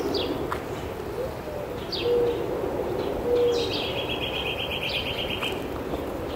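Birds singing outdoors: a few short falling chirps, a rapid trill lasting over a second about four seconds in, and a couple of brief low steady notes, over quiet background noise.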